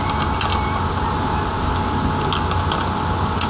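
Computer keyboard typing: a handful of separate keystrokes in small clusters as a word is typed, over a faint steady hum.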